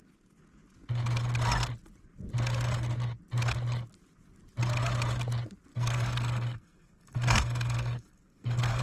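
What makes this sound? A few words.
sewing machine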